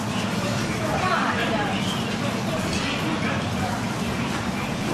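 Busy restaurant background: people talking at surrounding tables over a steady low hum.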